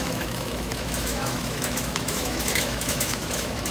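Busy shop background: indistinct voices with shuffling footsteps and small clicks and rattles, over a steady hiss.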